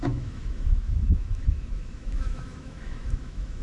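An insect buzzing close by, with a few faint clicks from small metal parts as a retaining clip is worked off a starter solenoid.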